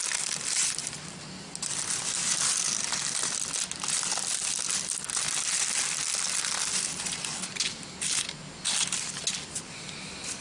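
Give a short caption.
Thin tissue paper crinkled and crumpled by hand: a dense, continuous papery crackling.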